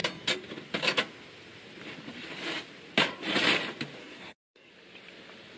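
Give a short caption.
Camping gear being unpacked by hand: zippers on fabric storage bags pulled open in several long rasps, with metal parts clinking and clattering.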